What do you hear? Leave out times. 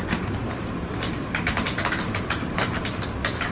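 Typing on a computer keyboard.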